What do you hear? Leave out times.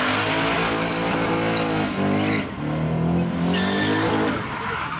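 Holden VH Commodore V8 held at high revs through a burnout.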